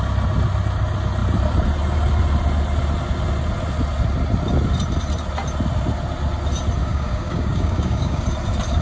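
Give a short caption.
Massey Ferguson 6455 Dyna-6 tractor's diesel engine running steadily while it drives the hydraulic hedge-cutter arm.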